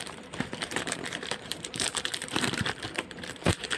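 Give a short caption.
Clear plastic wrap crinkling and crackling as hands pull and tear it off a cardboard shipping box, with many irregular sharp clicks.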